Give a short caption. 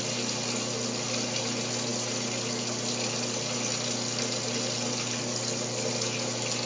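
Whirlpool top-loading washing machine filling with water: a steady rush of water into the tub over a low, even hum.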